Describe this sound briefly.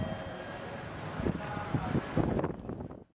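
Elevator arrival chime.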